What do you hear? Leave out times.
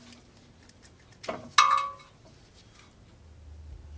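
Small metallic clicks and taps of a screwdriver prising at a brake caliper's pad wear-indicator plug.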